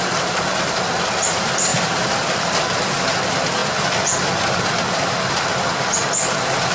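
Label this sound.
thunderstorm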